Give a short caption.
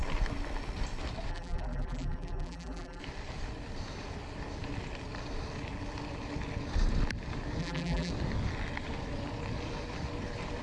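Mountain bike ridden at speed: wind buffeting the microphone over the steady rumble of the tyres on sand and gravel, with a couple of sharp knocks from the bike along the way.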